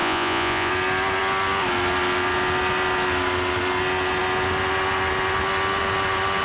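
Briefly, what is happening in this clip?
Onboard sound of a shortcar's motorcycle engine racing at high revs, with quick upshifts through the gears.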